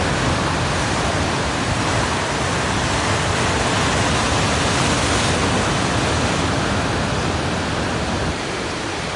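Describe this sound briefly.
Ocean waves breaking and washing over rock ledges.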